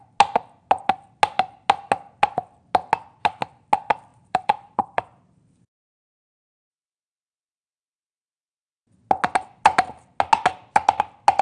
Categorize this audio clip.
Sound effects > Animals